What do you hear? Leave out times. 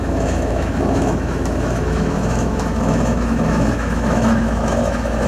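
HO-scale brass model steam locomotive, a New York Central 4-6-0, running along the track: its can motor and gear drive whir steadily, with faint ticking from the wheels and mechanism.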